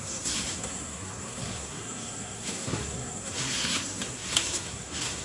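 Crickets chirring in a steady high drone, with a few short rustles over it.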